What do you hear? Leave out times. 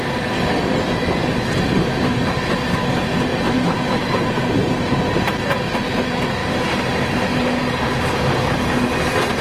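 Empty steel coal hopper cars of a freight train rolling past, their wheels clattering steadily over the rails with a steady tone running under the noise.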